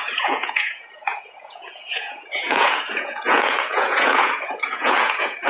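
Close-miked chewing of a mouthful of purple shaved ice coated in matcha and milk powder: irregular crisp crunches, a short lull about a second in, then dense crunching again from about three seconds in.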